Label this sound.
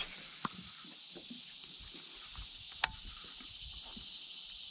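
insects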